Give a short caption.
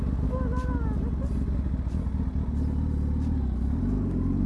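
A Kawasaki sport motorcycle's engine running at road speed, heard from the rider's seat.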